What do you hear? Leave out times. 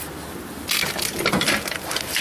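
Metal hand tools clinking and clattering on car parts: a string of sharp clinks and ticks, several of them loud, including a cross lug wrench turning on the wheel bolts.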